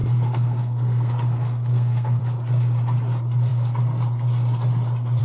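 Old Kenmore top-load washing machine running, its motor giving a steady low hum.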